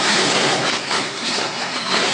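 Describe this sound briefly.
Brown packing paper crinkling and rustling in uneven bursts as two dogs rummage and tear through it.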